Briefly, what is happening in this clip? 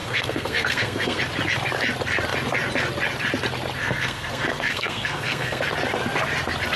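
Ducklings peeping and dabbling their bills in a plastic basin of water as they feed.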